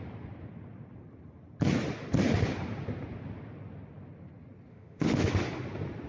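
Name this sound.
fireworks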